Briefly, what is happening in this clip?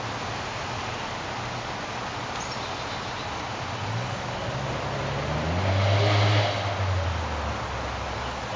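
Steady rumble of road traffic with a low engine hum throughout.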